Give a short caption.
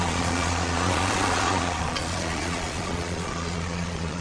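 Heavy diesel earthmoving machinery running steadily.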